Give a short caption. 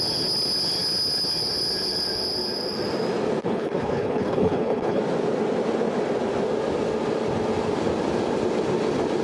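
Steady running noise of two trains side by side, with freight wagons rolling past close alongside on the next track.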